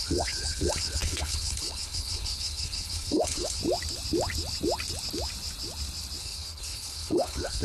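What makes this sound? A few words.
bubbles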